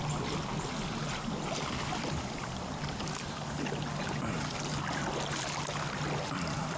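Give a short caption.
Kayak paddling on a river: the paddle blade dipping and water splashing and dripping in soft, irregular strokes over a steady hiss of moving water and wind.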